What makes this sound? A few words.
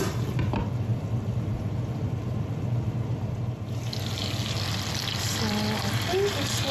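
frying pan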